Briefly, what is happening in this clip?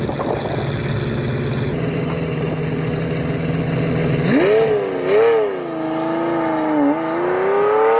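Ferrari Testarossa's flat-12 engine.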